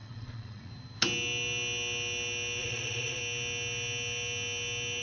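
1964 DoAll 1612-U bandsaw's built-in blade welder giving a steady electric buzz while the anneal button is held. Current is passing through the freshly welded bandsaw blade to anneal the weld. The buzz starts suddenly about a second in, runs steady for about four seconds, and cuts off near the end.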